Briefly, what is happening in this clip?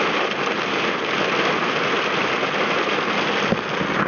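Heavy downpour: rain falling hard and steady.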